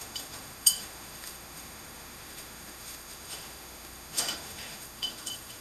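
A budgerigar pecking at cucumber slices on a plate: sharp clinks of its beak against the plate, the loudest about a second in and a few more close together in the second half.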